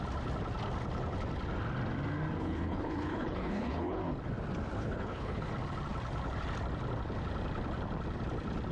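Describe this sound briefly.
Wind buffeting the microphone over a bass boat's outboard motor running at idle.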